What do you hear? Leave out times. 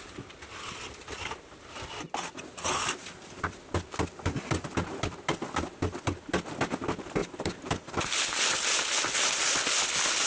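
A hand tool striking and scraping into packed earth in a quick run of sharp hits.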